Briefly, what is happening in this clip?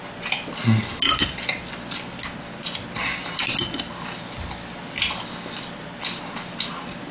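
Metal spoon and chopsticks clinking against a soup bowl and plates while eating, in scattered short clicks with quieter eating sounds between.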